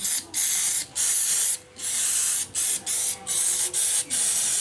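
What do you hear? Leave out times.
Aerosol brake parts cleaner sprayed into a motorcycle's rear brake drum in a series of short hissing bursts, about eight, with brief pauses between them. Before that, a moment of rapid hand-sanding strokes on the drum surface.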